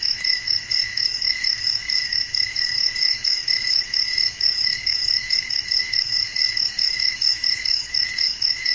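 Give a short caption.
Insects chirping in a steady, continuous chorus.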